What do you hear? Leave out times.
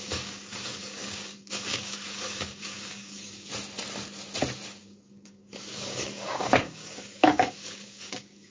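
Kitchen handling noise: dishes and utensils clattering, with scraping and rustling and scattered knocks, over a steady low hum.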